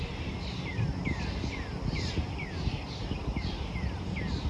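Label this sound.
bird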